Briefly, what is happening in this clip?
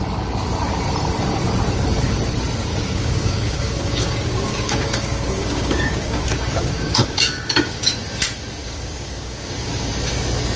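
Electric streetcar running slowly into its final stop, heard from inside the cab as a steady low rumble.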